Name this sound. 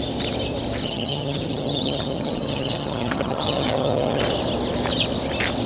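birds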